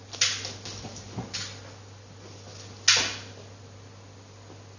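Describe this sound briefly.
A few short scuffing and rustling noises from a husky puppy at play on the floor and with a blanket.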